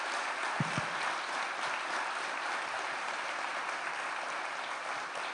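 Audience applauding steadily, a dense clatter of many hands, with two brief low thumps about half a second in.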